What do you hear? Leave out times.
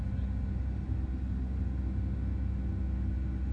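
Cabin noise inside a Boeing 757-200 climbing after takeoff: a steady low drone from its Pratt & Whitney engines and the airflow, carrying several steady engine tones.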